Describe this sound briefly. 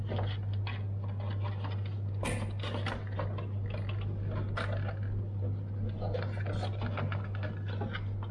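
Irregular plastic and metal clicks, taps and clatter as a CPU heatsink with its fan and plastic air shroud is handled and seated over the processor in an open Dell Optiplex 3020 SFF case. A steady low hum runs underneath.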